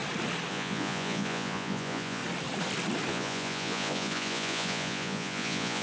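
Water washing steadily along the hull of an X-41 sailing yacht moving through calm sea, with wind rumbling on the microphone.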